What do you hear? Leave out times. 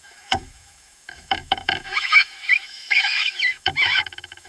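A canoe being paddled: water splashing and lapping against the hull with knocks from the paddle.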